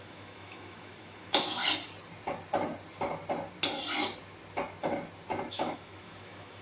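A perforated metal skimmer knocking and scraping against an aluminium kadai while frying gulab jamun are stirred in oil. After a quiet start come a dozen or so irregular clicks and short scrapes, the loudest about one and a half seconds in.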